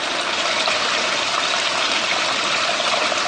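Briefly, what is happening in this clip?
Steady running and trickling water from a backyard water feature, an even splashing that holds at one level throughout.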